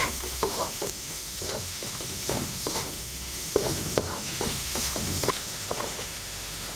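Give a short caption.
Vegetables and chicken liver sizzling in oil in a wok while a wooden spatula stirs them.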